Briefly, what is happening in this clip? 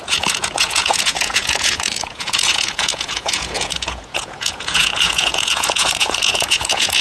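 Two dogs crunching dry kibble from wooden bowls, close to the microphone: a continuous stream of crisp chewing crunches.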